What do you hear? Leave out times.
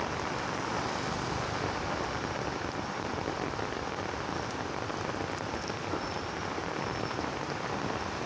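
Heavy rain pouring down steadily, a loud even wash of rain.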